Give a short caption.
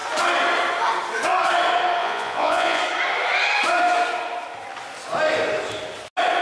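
A voice singing held, sliding notes over a backing track, with the sharp smacks of boxing gloves hitting focus mitts.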